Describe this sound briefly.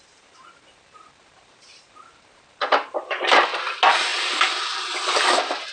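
Lid of a Brentwood electric tortilla maker clacking shut over a ball of corn dough: a few sharp knocks.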